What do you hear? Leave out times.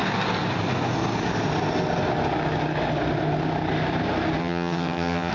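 A pack of pure stock dirt-track race cars running at racing speed around the oval, several engines at once blending into a steady, continuous drone with their pitches shifting as the cars go through the turns.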